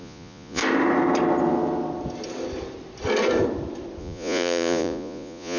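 Thin steel band blade of a Wood-Mizer LT10 bandsaw mill being worked by hand around its wheels, with the engine off. A sharp metallic clank about half a second in rings on for a couple of seconds, then three shorter ringing scrapes follow.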